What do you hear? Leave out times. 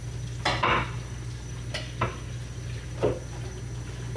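Kitchen utensils and dishes clattering: a handful of separate knocks and clinks.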